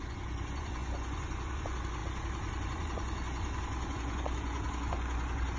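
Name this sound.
truck engine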